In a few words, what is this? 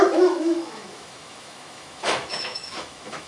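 knocks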